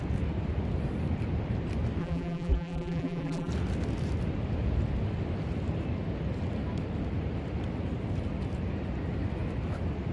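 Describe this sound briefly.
Wind on the microphone: a steady low rumble.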